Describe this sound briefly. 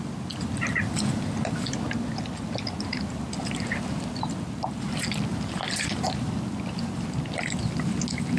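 A Doberman chewing and biting into a whole raw chicken with its feathers on, with wet chewing and irregular sharp crunches of bone.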